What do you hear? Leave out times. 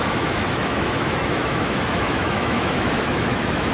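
Metro train running through an underground station: a steady rush of wheel and traction noise with no distinct clanks or tones.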